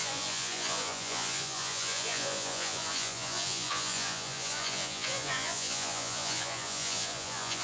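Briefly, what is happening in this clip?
Noodles and vegetables sizzling on a hot flat iron griddle as two metal spatulas scrape along the plate and toss them. Sharp metal clacks of the spatulas striking the griddle come at irregular moments over the steady sizzle.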